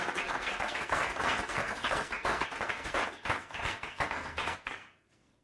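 A congregation clapping its hands together, dying away about four and a half seconds in.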